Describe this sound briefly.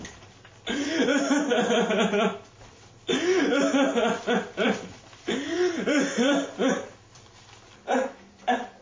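A young man sobbing in four wavering, rising-and-falling bouts of crying with short pauses between.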